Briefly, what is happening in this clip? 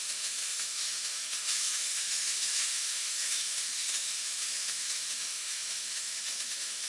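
Whole fish sizzling in hot oil in a frying pan, a dense steady hiss that starts suddenly, with occasional small clicks and scrapes from the spatula turning the fish.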